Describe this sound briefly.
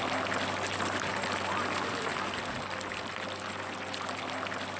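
Water pouring steadily, full of small splashes, over a low steady hum.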